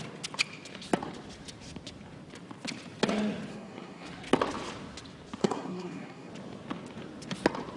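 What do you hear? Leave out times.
Tennis rally.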